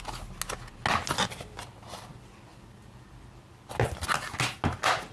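Hard plastic CD cases that hold clear stamps clacking and knocking as they are handled and set down. There is one sharp clack about half a second in, then a quick cluster of clicks and knocks in the last two seconds.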